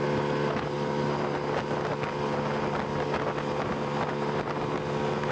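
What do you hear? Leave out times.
Outboard motor of a small open boat running at a steady cruising speed under way, a constant even drone with a rush of wind and water over it.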